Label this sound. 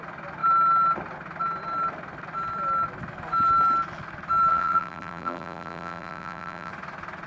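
reversing alarm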